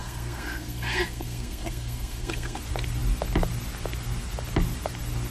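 A steady low hum with scattered sharp clicks and knocks, irregular and growing more frequent about halfway in. The loudest knock comes about four and a half seconds in.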